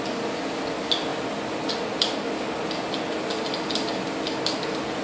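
Small screwdriver working the terminal screw of a plastic fluorescent-tube lampholder as a wire is refastened: scattered light ticks and clicks, the two sharpest about one and two seconds in, then a cluster of smaller ones.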